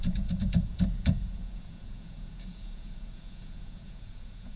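Car cabin road and engine noise, a steady low rumble while driving slowly, with a quick run of about seven sharp clicks in the first second and a half.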